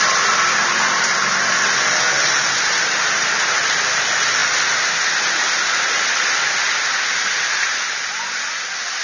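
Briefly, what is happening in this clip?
Heavy rain pouring onto a wet city street and its metal and plastic awnings, a steady rush with scattered drip ticks.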